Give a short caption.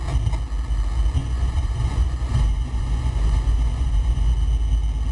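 Flight Design CTLS light aircraft heard from inside the cockpit while rolling along the runway: a steady low rumble from its Rotax 912 engine and propeller, with wheel and airflow noise.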